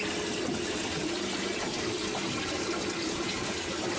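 Sea water washing and splashing against a boat's hull, with a steady low hum underneath and a light knock a little under a second in.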